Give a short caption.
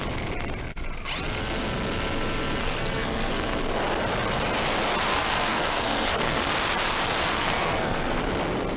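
Wind rushing over the onboard microphone of a radio-controlled airplane in flight, with the faint whine of its motor and propeller underneath.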